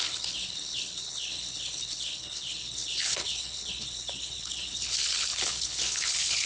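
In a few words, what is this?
tapping knife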